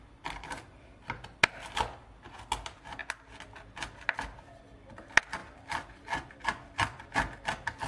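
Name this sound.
knife chopping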